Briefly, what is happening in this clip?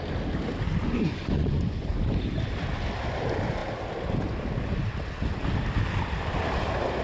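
Harbour waves sloshing and splashing against the rocks of a breakwater, with wind buffeting the microphone.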